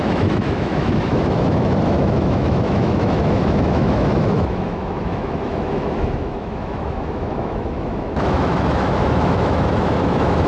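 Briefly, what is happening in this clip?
Wind buffeting the microphone and tyre and road noise from a 4x4 Mercedes Sprinter van driving on snow-covered roads, heard in several clips cut abruptly together.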